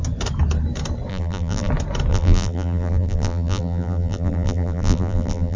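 Fat-tyre mountain bike ridden over a rough dirt path: a steady low rumble with irregular clicks and rattles from the bike, a few each second.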